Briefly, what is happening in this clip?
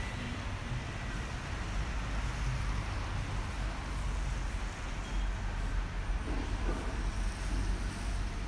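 City street traffic.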